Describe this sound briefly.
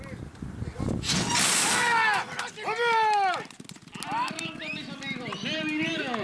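Men shouting and yelling in high, drawn-out calls as two racehorses break from the starting gate and gallop off.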